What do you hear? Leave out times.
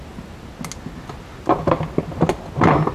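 Plastic push-pin fasteners and a plastic body panel being handled and pressed into place.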